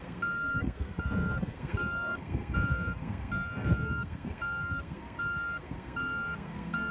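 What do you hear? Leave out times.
An SUV's reverse-gear warning beeping steadily and evenly, over the engine running at low revs as the SUV, stuck in soft sand, is eased backwards in reverse with gentle throttle.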